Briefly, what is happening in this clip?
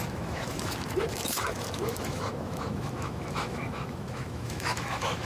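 A dog panting steadily, with a few sharp metallic clinks from its chain and collar hardware.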